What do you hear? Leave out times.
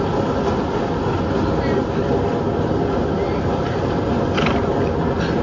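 Large drum fan running with a steady, even hum.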